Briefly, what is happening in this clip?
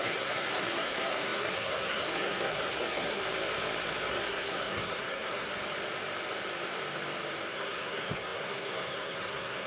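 Dayton electric fan running on high, a steady rush of air over its motor hum, easing slightly in level. Its blades are pitched steeper to load the motor, which is drawing a little more than its rated 1.3 amps.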